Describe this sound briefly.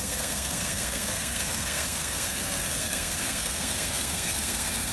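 Hot-air balloon's propane burner firing in one long, steady, loud blast, heating the air in the envelope.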